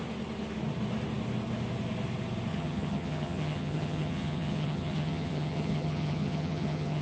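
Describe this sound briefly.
Toshiba AW-J800A-PH top-load washing machine in its fast spin cycle.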